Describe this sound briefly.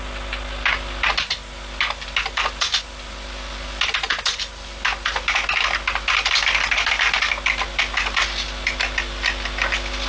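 Typing on a computer keyboard: quick runs of key clicks in irregular bursts.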